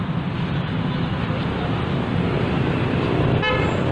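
Steady street traffic and engine noise, with one short vehicle horn toot about three and a half seconds in.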